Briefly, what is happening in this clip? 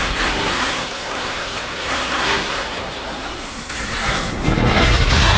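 Skis hissing and scraping over snow in surges that rise and fall with the turns, with wind rushing over the microphone.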